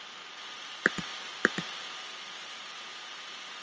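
Four computer mouse clicks in two quick pairs, about a second and one and a half seconds in, over a faint steady hiss.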